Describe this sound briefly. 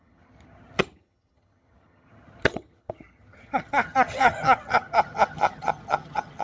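Two sharp strikes, each building out of a swelling rush, from a sledgehammer hitting a steel splitting wedge in a log.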